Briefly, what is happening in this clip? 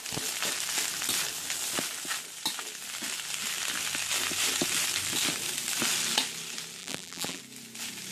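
Food frying in hot oil in a pan.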